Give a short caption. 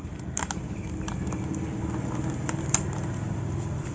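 Plastic toy packaging crinkling, crackling and tearing as it is pulled open by hand, with many sharp crackles.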